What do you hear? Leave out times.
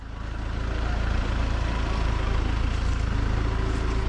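An engine running steadily at low revs.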